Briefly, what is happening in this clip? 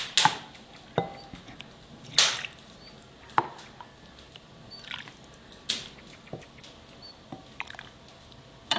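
A series of about a dozen sharp knocks and clinks at irregular intervals, a few ringing briefly.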